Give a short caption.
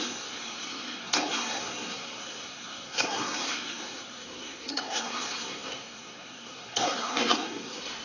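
Slotted steel spatula scraping and clinking against a metal karahi pot as chicken is stir-fried, over a steady frying sizzle.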